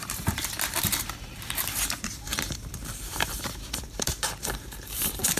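Thin plastic wrapper crinkling and trading cards being handled, a run of faint small crackles with one sharper click a little past four seconds in.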